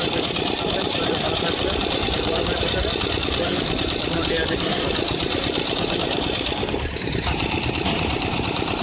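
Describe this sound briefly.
Small stationary engine of a sugarcane juice machine running steadily with a rapid, even knocking beat, with voices talking over it.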